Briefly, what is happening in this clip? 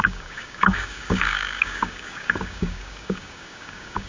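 Lake water churning and rushing around a GoPro mounted on the front of a wakeboard as the board goes under.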